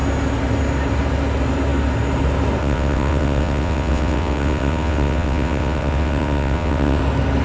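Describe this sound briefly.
Steady engine and road noise inside a moving vehicle's cabin: a constant low rumble with a steady hum, unchanging throughout.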